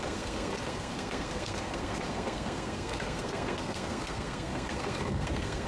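Steady rain falling in a tropical rainforest: a continuous hiss, with individual drops ticking irregularly several times a second.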